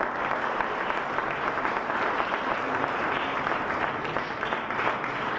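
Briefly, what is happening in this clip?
An audience applauding, many hands clapping together.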